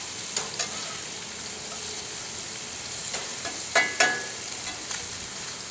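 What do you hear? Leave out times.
Dove meat with onions and vegetables sizzling on a gas grill, the sizzle coming up suddenly as the lid is raised.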